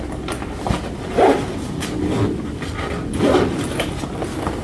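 A purse being handled: faint rustling of the bag and a zipper being pulled, in short scrapes with a louder one about one and a half seconds in.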